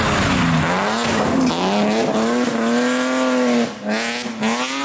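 BMW rally car accelerating hard past the spectators. Its engine note rises and drops back with each gear change, breaks off briefly about three and a half seconds in, then climbs again.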